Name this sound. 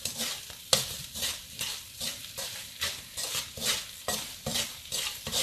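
stirring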